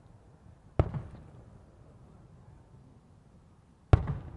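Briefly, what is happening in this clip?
Aerial firework shells bursting overhead.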